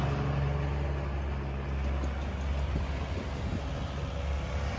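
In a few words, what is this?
tractor engine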